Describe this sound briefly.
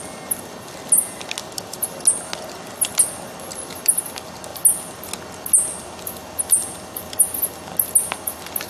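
Wood fire crackling, with scattered sharp pops.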